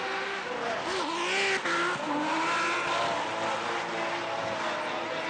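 Drift cars' engines revving hard during a tandem drift, their pitch rising and falling as the throttle is worked, with tyres squealing and skidding loudest about one to three seconds in.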